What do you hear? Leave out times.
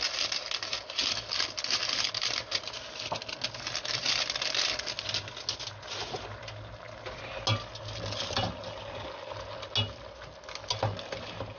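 Bitter melon and beef stir-frying in a stainless steel pot.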